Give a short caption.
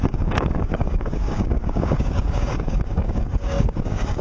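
Steady wind buffeting the microphone of a camera riding on a moving car, over the car's engine and tyre noise at cruising speed.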